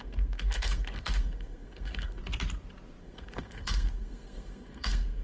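Typing on a computer keyboard: irregular keystrokes in short runs, with a few louder single key strikes in the second half.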